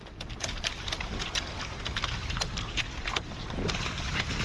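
Wind blowing across the microphone and waves sloshing against a small boat's hull, a loud steady rush with a low rumble, dotted with many sharp little ticks and clicks.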